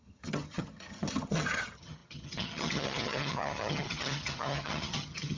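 A few sharp knocks, then a dog's short whimpers over a steady hiss.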